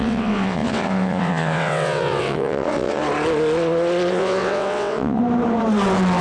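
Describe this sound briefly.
Corvette C8.R race car's flat-plane-crank V8 running hard at high revs on track.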